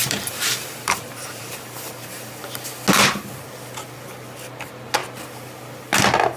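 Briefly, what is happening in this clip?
Bar clamp and steel sawblade knife blank being handled on a plywood workbench.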